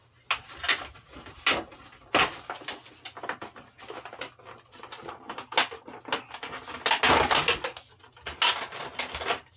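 Rummaging through small hard objects in search of a lighter: an irregular run of clicks, taps and clatter, busiest about seven and eight seconds in.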